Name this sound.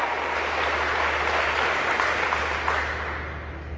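applause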